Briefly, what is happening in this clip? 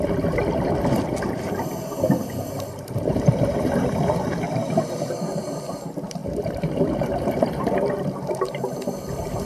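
Underwater water noise with bubbling and gurgling.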